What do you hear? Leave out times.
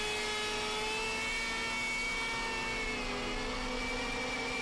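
Motorcycle engine held at steady high revs, its pitch wavering only slightly.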